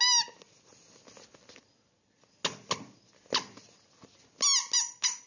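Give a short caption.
Squeaky rubber toys, a Winnie the Pooh figure and a yellow rubber duck, squeezed again and again, giving quick runs of short high squeaks with gaps between.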